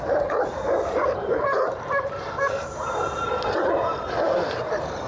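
Rottweiler barking repeatedly in short bursts while it bites a stick held out to provoke it.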